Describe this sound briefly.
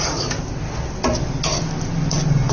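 A wooden spatula stirs mutton liver gravy in a nonstick kadai, making irregular scrapes and knocks against the pan as the half cup of water just poured in is mixed through.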